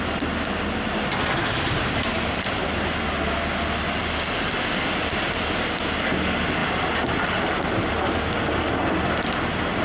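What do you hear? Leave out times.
Earthmoving machinery at work: the steady diesel running of an excavator loading an articulated dump truck.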